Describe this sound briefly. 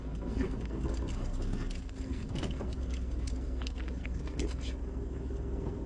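Small ferry boat's engine running steadily at low speed while it comes alongside a breakwater, with scattered clicks and knocks over the low engine sound.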